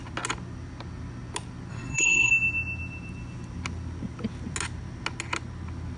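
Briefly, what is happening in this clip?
Scattered small metallic clicks and ticks of a hex key working the small screws of a metal mounting bracket as they are tightened.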